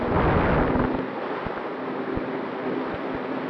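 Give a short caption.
Wind rushing over the onboard camera of a Skua FPV plane in flight, mixed with the hum of its electric motor and propeller.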